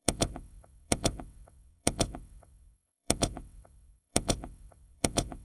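Computer mouse clicking: six double-clicks, roughly one a second.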